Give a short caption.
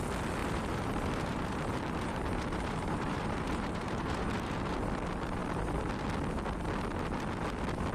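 Wind buffeting the microphone of a moving motorcycle over its running engine and road noise, loud and steady throughout.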